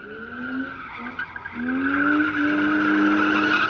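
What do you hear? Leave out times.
A car drifting in tight circles: its engine revs rise and fall over and over while the tyres squeal steadily.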